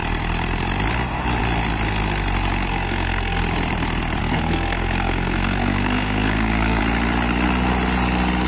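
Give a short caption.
Diesel engines of a Mahindra Arjun 555 DI tractor and a JCB 3DX backhoe loader running under load while freeing a mud-stuck loaded trolley.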